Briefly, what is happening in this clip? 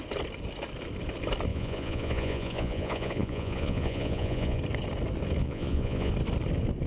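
Rush of wind over a helmet-mounted GoPro HD camera, mixed with the constant clatter and rattle of a Kona Stinky Deelux mountain bike tearing down a rough dirt trail at speed.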